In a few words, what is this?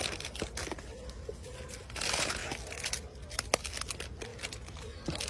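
plastic wrapper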